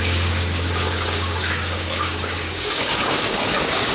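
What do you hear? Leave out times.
Hot-spring water running into a stone open-air bath, a steady trickle and splash.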